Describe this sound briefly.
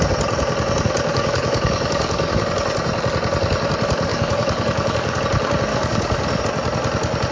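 Two-wheel walking (hand) tractor's engine running steadily at a slow, even pace while it works a flooded rice paddy.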